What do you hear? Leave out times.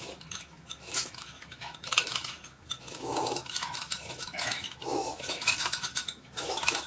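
Utensils clinking and tapping on bowls and plates at a meal: irregular short clicks, with some chewing.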